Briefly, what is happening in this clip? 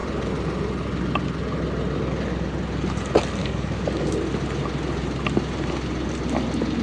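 Steady low rumble of outdoor background noise, with a few short sharp clicks and taps scattered through it.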